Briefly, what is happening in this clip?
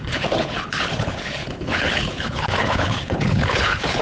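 Hand float scraping and swishing over wet concrete as it is worked back and forth to smooth a countertop, with many short gritty scrapes.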